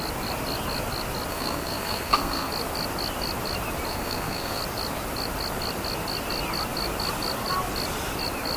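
An insect calling steadily in short high-pitched chirps, about five a second, pausing briefly a few times, over an even background hiss. A single light click sounds about two and a half seconds in.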